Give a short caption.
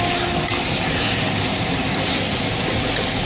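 Food sizzling in a hot pan as it is stirred, a steady frying hiss broken by a few sharp clicks.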